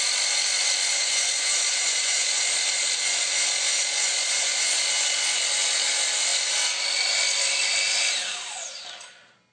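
Electric miter saw running with a steady high whine while its blade cuts a 45-degree miter through wooden bar rail molding. Near the end the motor is switched off and spins down with a falling whine.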